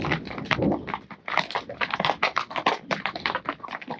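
Hooves of saddle animals clopping on a cobblestone trail, with many quick, uneven clicks at a walk.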